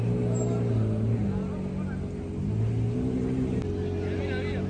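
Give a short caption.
Ferrari 812's V12 running at low speed as the car crawls past, with several short rises in revs.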